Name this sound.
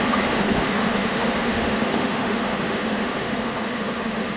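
stream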